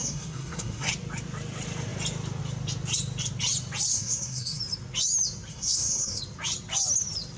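Baby macaque giving repeated shrill, high-pitched distress squeals, each call arching up and down in pitch, coming in quick runs through the second half, over a steady low hum.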